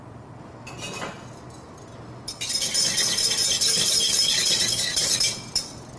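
Wire whisk rattling rapidly against the inside of a stainless steel saucepan for about three seconds, stirring melting butter, then stopping suddenly.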